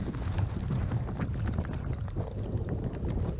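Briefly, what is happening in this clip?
Wind buffeting the microphone: a loud, unsteady low rumble that swells and dips in gusts.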